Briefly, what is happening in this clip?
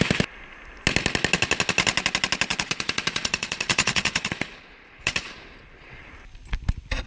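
M240 machine gun firing from the prone position.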